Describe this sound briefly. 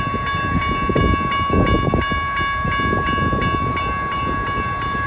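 Railroad grade-crossing warning bells ringing continuously while the crossing signals flash and the gate arms come down, over an uneven low rumble that swells and fades several times.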